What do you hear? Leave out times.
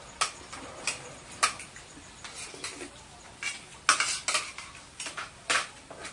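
Scattered light clinks and taps of spoons and hands against plates as people eat, irregular.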